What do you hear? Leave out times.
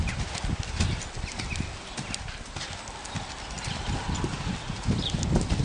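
Ridden horse trotting on a sand arena surface: a steady run of soft, muffled hoofbeats.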